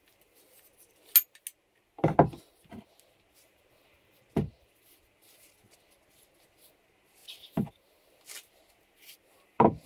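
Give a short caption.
Parts of a Woden M130 cast-iron workshop vice being handled and knocked against a wooden workbench: about six separate clunks and knocks.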